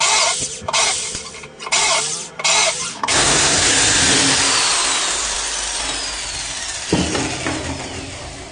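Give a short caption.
Corded electric drill boring holes through aluminium strips on a wooden block.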